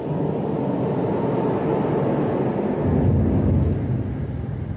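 Traffic passing over a bridge: a rumble that swells to its loudest about three seconds in, then fades away.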